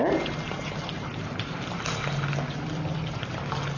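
Silicone spatula stirring a raw egg into creamed butter and sugar in a glass bowl: soft, wet squishing and light irregular scraping.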